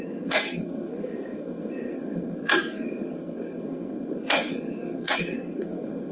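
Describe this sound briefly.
Hammer blows on a round bob punch driven into a small steel bear head to open up its eye sockets.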